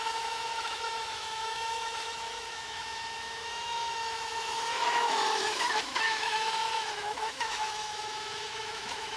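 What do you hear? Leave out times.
Atomik Barbwire 17-inch RC speed boat's brushless electric motor at high throttle.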